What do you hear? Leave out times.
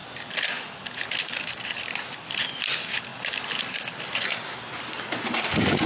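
Handling noise from small survival-kit items: scattered clicks, taps and rustles of packaging and a matchbox being moved about on a concrete floor.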